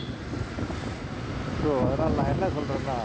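Motorcycle engine running with the low rumble of city street traffic, heard from the rider's seat. A vehicle horn cuts off just after the start.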